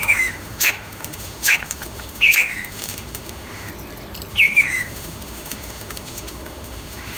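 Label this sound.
crow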